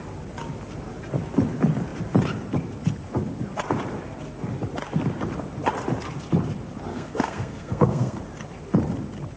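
Badminton rally: sharp racket strikes on the shuttlecock mixed with the players' footfalls and lunges on the court. The knocks come in a quick, irregular string starting about one and a half seconds in.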